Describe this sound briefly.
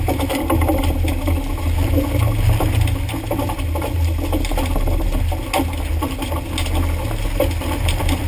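Sound on board a fishing boat at sea: a steady, pulsing low rumble of engine and wind on the microphone, under a hiss of wind and water spray, with scattered knocks on the boat.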